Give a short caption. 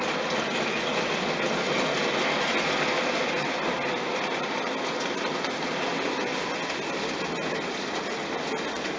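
Märklin gauge 1 tinplate model train, an HR Pacific locomotive pulling two coaches, running on tinplate track. Its metal wheels make a steady clatter.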